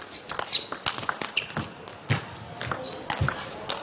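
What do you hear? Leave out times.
Table tennis rally.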